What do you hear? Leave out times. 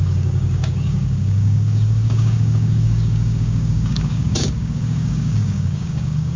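A bass boat's trolling motor hums low and steady.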